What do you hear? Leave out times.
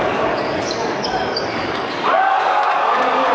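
Live basketball game sound in a large gym: the ball bouncing on the court, players and spectators calling out, and a few short shoe squeaks on the floor.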